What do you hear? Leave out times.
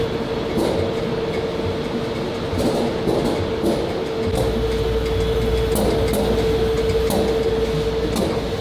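Seaweed-processing conveyor machinery running, with a steady hum, a constant rattle and scattered sharp clicks as dried laver flakes are carried along stainless-steel trays and belts.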